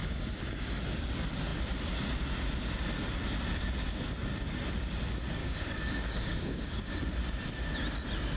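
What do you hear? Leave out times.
Freight train rolling steadily across a steel deck girder bridge, the cars passing in a continuous rumble, with wind buffeting the microphone.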